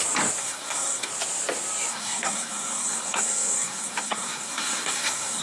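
Footsteps on wooden decking: sharp, irregular knocks about once a second. A steady high-pitched buzz runs underneath.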